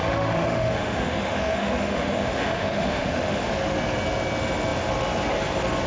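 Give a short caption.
Steady rushing and churning of spa pool water jets, with a low steady hum beneath.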